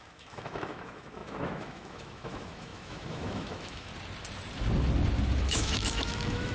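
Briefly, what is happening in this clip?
Heavy rain with thunder, fading in from near silence.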